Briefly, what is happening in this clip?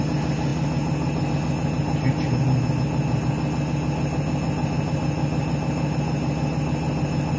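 Candy Grand'O Vita front-loading washing machine on its final spin at its top speed of 400 rpm: a steady motor and drum hum. The duvet load is a bit out of balance.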